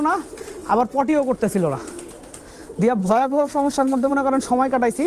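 A man talking over domestic pigeons cooing in their lofts.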